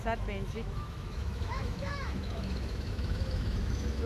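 Short bursts of voices with a steady low rumble underneath, like market traffic: two brief voice fragments, the first starting with a short loud peak.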